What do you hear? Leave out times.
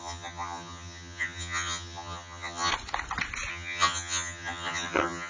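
Baby macaque biting and chewing longans, with scattered small crackles as the thin shells are peeled and the fruit in the pile is handled.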